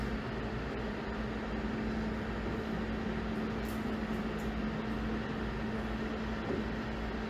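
Steady hum of kitchen equipment, an even low drone that does not change, with a faint light click about three and a half seconds in.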